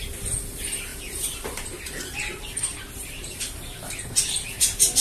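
Small birds chirping in short, scattered calls, with a quick run of sharp clicks near the end.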